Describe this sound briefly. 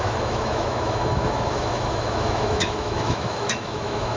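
Steady hiss of pork chops sizzling on a grill.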